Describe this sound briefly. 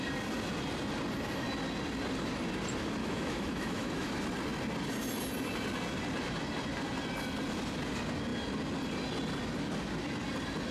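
Union Pacific freight train cars rolling past, a loud steady noise of steel wheels on the rails with clickety-clack and a faint high wheel squeal now and then.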